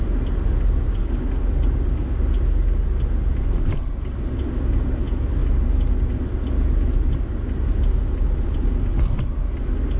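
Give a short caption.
Peugeot 406 driving, a steady low rumble of engine and road noise with a few faint sharp clicks.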